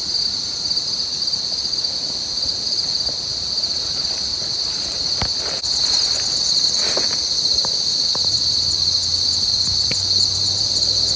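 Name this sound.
cricket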